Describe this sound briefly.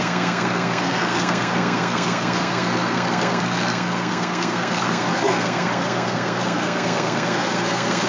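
Steady hum of kitchen machinery such as a ventilation fan.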